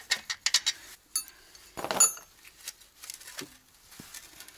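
Rusty steel brake parts and hand tools clinking and clanking as they are handled and set down: quick light clinks in the first second, a louder clank with a brief metallic ring about two seconds in, then a few softer knocks.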